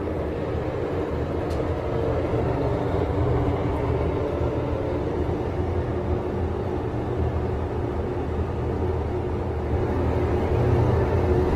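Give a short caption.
Old NuTone ceiling exhaust fan running on a cheap replacement motor: a steady motor hum with the rush of air through the blower.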